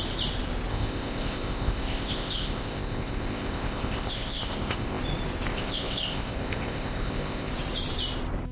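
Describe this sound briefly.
White-eared monarch calling.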